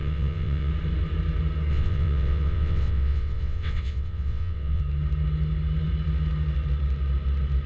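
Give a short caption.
Vespa GTS 300 ie scooter's single-cylinder four-stroke engine running on the move, a steady drone whose note falls away briefly a few times.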